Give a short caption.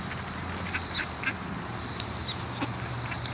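A mixed flock of mallard ducks and Canada geese calling, with short scattered quacks and honks over a steady high hiss.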